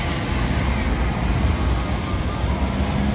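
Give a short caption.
Road traffic: a steady rumble of cars and trucks.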